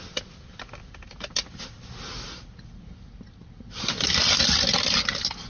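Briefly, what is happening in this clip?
A person biting into and chewing a soft pretzel held in a paper bag, with scattered small clicks of mouth and paper.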